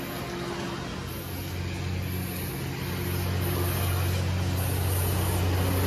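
Caltrain diesel-hauled push-pull train rolling past, its bilevel cars running on the rails while the diesel engine of the F40PH locomotive at the end draws near. The steady low engine drone grows louder about a third of the way in and stays loud.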